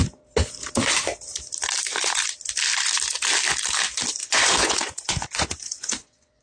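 Baseball card pack wrapper being torn open and crinkled by hand in a string of quick rustles and tears that stop near the end.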